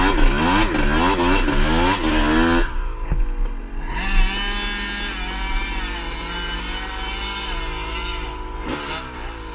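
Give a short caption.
Two-stroke Yamaha YZ dirt bike engine being ridden hard in sand.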